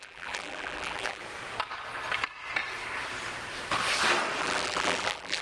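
Ice skate blades scraping and carving on rink ice, with several sharp clicks and knocks of puck and sticks. A longer, louder scrape comes about three and a half seconds in.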